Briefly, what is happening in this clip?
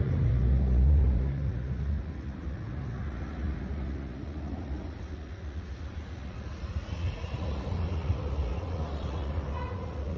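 A motor vehicle drives past.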